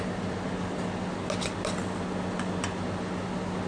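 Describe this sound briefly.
A metal spoon clicking and clinking lightly against a stainless steel bowl and ring molds while potato purée is scooped and dropped into the molds. There are about eight short, irregular clicks, with a steady low hum underneath.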